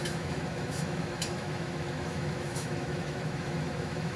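A steady low mechanical hum with a constant tone, with a few light ticks scattered through it.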